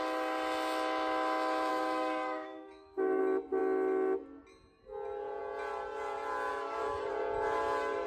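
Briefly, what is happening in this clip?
Diesel locomotive air horn sounding a steady multi-note chord.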